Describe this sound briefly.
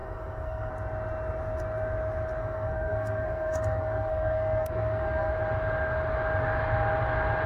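Cargolux Boeing 747-8F's four GEnx-2B67 turbofans running with a steady high whine over a low rumble, growing gradually louder.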